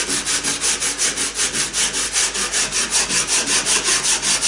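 Sandpaper rubbed by hand along a small wooden inside stem of a strip-built kayak model, shaping it. Rapid, even back-and-forth scratching strokes, about five a second.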